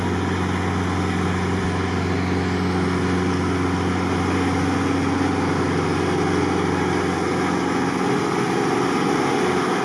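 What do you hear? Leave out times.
Engine of a small work tugboat running steadily as it passes towing a barge, with the wash of its wake.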